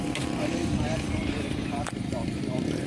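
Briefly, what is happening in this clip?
Small gasoline two-stroke engine (DLE-35) of a radio-controlled scale model plane, droning steadily while the plane flies high overhead.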